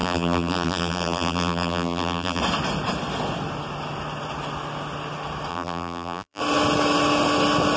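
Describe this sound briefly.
Elevated New York City subway train running over steel elevated track and fading as it moves away.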